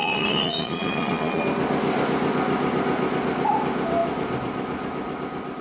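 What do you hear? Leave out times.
Iyotetsu streetcar pulling away over the station tracks and points.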